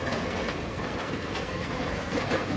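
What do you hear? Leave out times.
Heavy rain falling, a steady, even rush of noise.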